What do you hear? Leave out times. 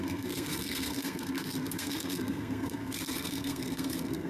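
A chef's knife chopping green onion on a cutting board: separate sharp knocks in uneven runs, with short pauses.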